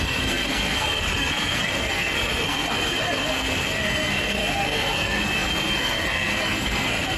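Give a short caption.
Busy street ambience: a steady low rumble of traffic under the voices of a crowd talking around.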